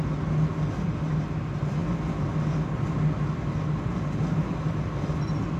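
Steady road and engine noise inside a car's cabin while driving on a highway, with a constant low hum under it.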